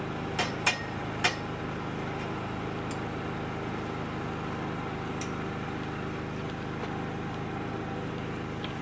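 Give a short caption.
Hammer striking the canopy's metal frame pole.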